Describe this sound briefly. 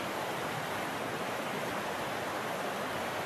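Steady rush of a trout stream's flowing water.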